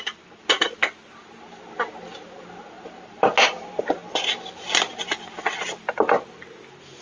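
Gloved hands moving things about on a craft table and picking up a sheet of printing paper. Scattered light clicks and knocks, the loudest about three and a half and six seconds in, with paper rustling between them, over a faint steady hum.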